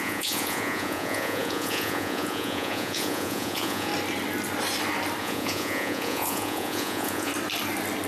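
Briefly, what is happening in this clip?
Close-up wet eating sounds: chewing and lip smacking while eating fried fish and rice by hand.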